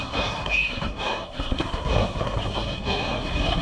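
Downhill mountain bike ridden at race speed over dry dirt and roots: wind rushing over the microphone, tyres scrabbling on the dirt, and the bike rattling and knocking over the bumps, with a brief high squeak about a second in.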